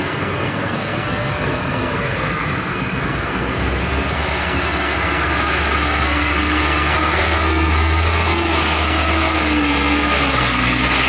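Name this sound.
truck engine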